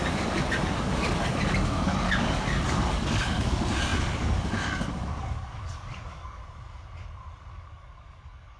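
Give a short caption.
Wheels of a Freightliner container train's wagons clattering over the rail joints as the train passes close by at a fair speed: a steady rush with regular clicks.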